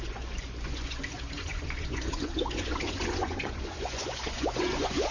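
Toilet flushing: water rushing, with bubbling gurgles that grow denser over the last couple of seconds.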